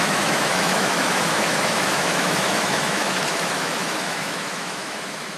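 A steady, even hiss that fades away over the last two seconds.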